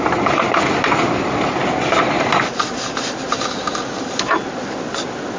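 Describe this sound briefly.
Chopsticks tapping, clicking and scraping against a plastic food tray while mixing raw-fish mulhoe with chili sauce, with irregular light taps and a few louder knocks.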